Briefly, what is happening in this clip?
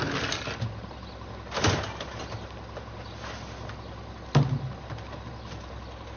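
Mack MR rear-loader garbage truck's engine idling while plastic recycling bins bang against the hopper several times.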